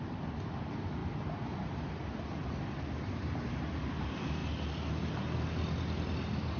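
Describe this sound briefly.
Steady, distant roar of an Airbus A320's CFM56 jet engines as the airliner passes high overhead, mixed with the hum of road traffic.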